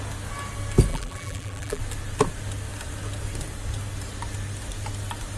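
Diamond Round Star mechanical alarm clock ticking faintly, with two louder knocks about a half and two seconds in as the clock is handled and turned over.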